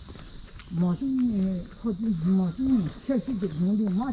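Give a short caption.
Insects shrilling in a steady high drone.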